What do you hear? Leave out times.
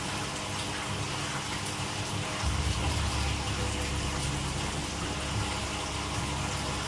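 Aquarium water circulating: a steady rush of running, splashing water with a low hum beneath it.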